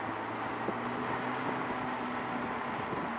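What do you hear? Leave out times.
McLaren supercar's twin-turbo V8 running at low, steady revs as the car cruises, its note stepping in pitch a few times, over a constant rushing noise.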